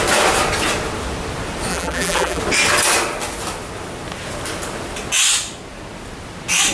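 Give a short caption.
Wire bird cage rattling and scraping as a hand opens it and reaches in to catch the bird.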